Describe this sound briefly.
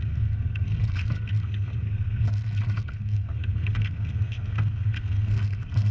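Suzuki Samurai 4x4 driving on town streets.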